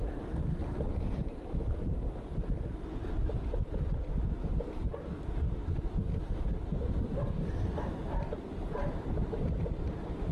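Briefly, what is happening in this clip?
Loud wind buffeting the microphone of a GoPro action camera on a moving bicycle: a dense, gusty low roar that rises and falls unevenly throughout.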